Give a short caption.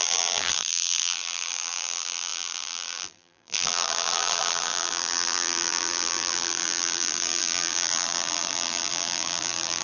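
Plasma cutter arc hissing steadily as a CNC plasma table cuts 16-gauge mild steel sheet.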